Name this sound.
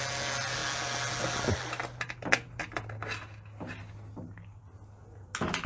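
electric screwdriver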